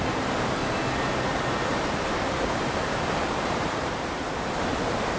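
Steady rushing of a mountain stream or waterfall, an even wash of water noise.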